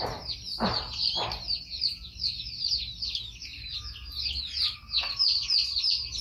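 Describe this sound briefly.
Small birds chirping continuously in quick, dense high notes, with scattered clicks and clinks of spoons against stainless steel bowls.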